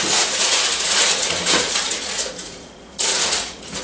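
Aluminium foil crinkling and rustling as it is handled while potatoes are placed into a foil pouch. It runs in irregular crackly bursts, eases off for a moment past the middle, and flares again near the end.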